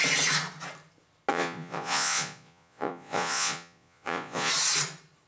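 A homemade wooden jack plane with an A2 steel blade making four strokes along a cherry board, each about a second long and starting sharply as the blade bites. The plane is set for a light cut and takes shavings a few thousandths of an inch thick.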